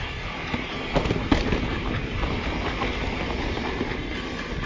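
Specialized Stumpjumper Evo mountain bike rattling and clattering as its tyres roll fast over dirt and rock on a descent, with a few sharp knocks about a second in.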